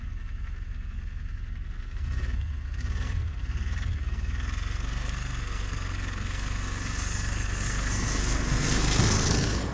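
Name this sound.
snowmobile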